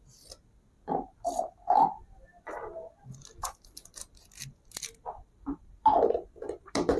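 A small polythene bag crinkling and rustling as it is handled and filled close to the microphone. It comes in irregular short crackles and a few sharp plastic clicks.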